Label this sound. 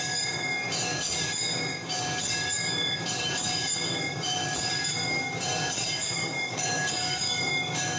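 temple bells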